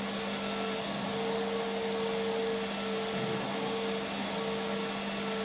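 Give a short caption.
Numatic George wet-and-dry vacuum cleaner running steadily while its spray-extraction tool is drawn over wet carpet, the motor note wavering slightly.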